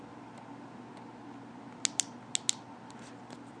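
Four short, sharp clicks in quick succession about two seconds in: the Klarus 360X3 flashlight's tail-cap 360 button being pressed to cycle through its light modes.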